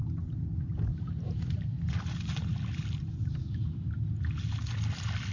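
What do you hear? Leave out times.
Water splashing and hissing along a bass boat's hull in two stretches, over a steady low hum.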